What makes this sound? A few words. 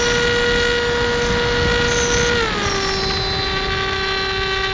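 RC plane motor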